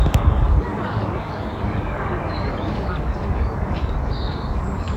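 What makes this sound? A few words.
birds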